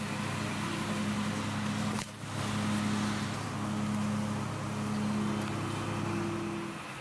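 A single sharp thud about one and a half seconds in: a football kicked off a kicking tee. Under it runs a steady engine hum from a motor vehicle, which fades out about a second before the end.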